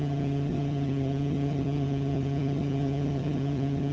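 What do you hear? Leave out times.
A machine running steadily: a constant hum with several held low tones that does not change.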